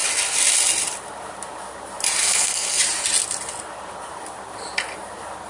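Crisp fried nimki (namak pare) pieces clattering and rustling against one another and a plate as a hand picks them up, in two bursts, then one small click about four and a half seconds in.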